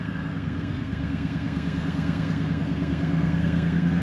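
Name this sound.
trailer winch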